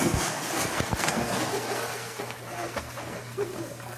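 Big splash as a person comes off a water slide into a swimming pool, then water sloshing and splashing that slowly dies down.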